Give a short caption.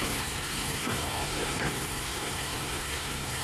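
Dried kachki fish frying in oil with onions and green chillies in a metal pan, sizzling as a wooden spatula stirs and scrapes it, with scattered clicks of the spatula against the pan.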